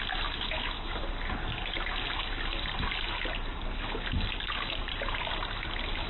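Handheld shower sprayer running water onto a baby's chest in a plastic baby bath: a steady trickling hiss with scattered small splashes.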